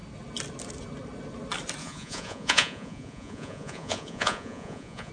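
Light taps and knocks, about six of them spread irregularly, the loudest near two and a half seconds in, from things being handled against a clear plastic tub and a slanted board on a table, over a steady room hum.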